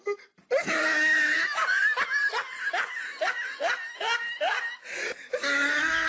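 Laughter: a run of short 'ha' sounds about three a second, starting about a second in, with more laughing near the end.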